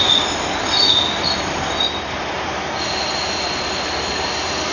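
A train moving through the station, with several high-pitched metallic squeals from its wheels over the first two and a half seconds, then a steady rolling rumble.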